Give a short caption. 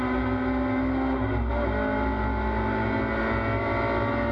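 Race car's engine at high revs heard from inside the cockpit, loud and continuous, its pitch dipping and climbing again several times as the car brakes and accelerates through the corners, over a steady low road rumble.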